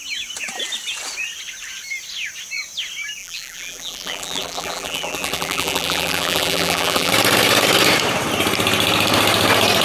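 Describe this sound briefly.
Birds chirping over a steady high tone.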